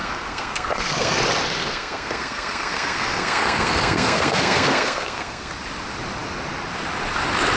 San Juan Playa, Alicante, Spain - (04 BI) San Juan Beach
Binaural recording of waves at San Juan Beach.
Recorded with Soundman OKM on Zoom H2n
Comunitat Valenciana, España